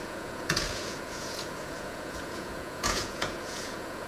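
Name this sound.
onion peeling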